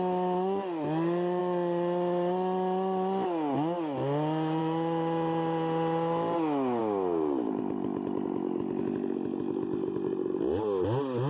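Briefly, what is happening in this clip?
Two-stroke chainsaw revving hard.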